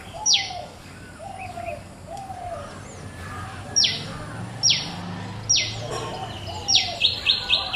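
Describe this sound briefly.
Several birds calling.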